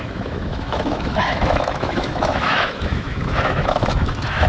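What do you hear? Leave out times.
Wind buffeting the microphone over the rumble of a hardtail mountain bike's tyres on a dirt trail, broken by frequent irregular rattles and clatters as the bike goes over bumps.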